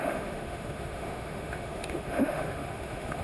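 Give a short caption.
Water moving around an underwater camera housing.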